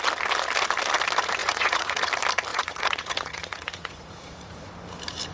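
An audience applauding: a dense patter of hand claps that thins out and dies away about three and a half seconds in, leaving a few scattered claps.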